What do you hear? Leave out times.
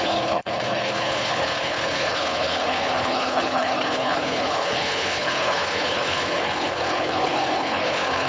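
Holden VN SS Commodore's V8 held at high, steady revs through a burnout, the rear tyres spinning and smoking.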